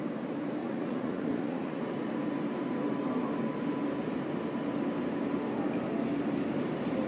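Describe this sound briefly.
Inside an R143 subway car pulling away from an elevated station and running along the track.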